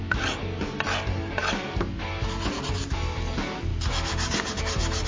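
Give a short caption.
Sandpaper rubbing on the wooden horn of an old wooden hand plane, in scratchy back-and-forth strokes.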